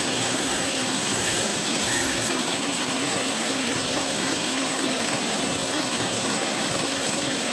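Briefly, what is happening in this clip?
Belt sander running steadily with a hum, a straight razor's steel blade held edge down against the sanding belt over the contact wheel for finish grinding.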